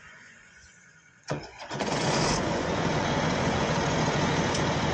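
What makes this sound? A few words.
diesel engine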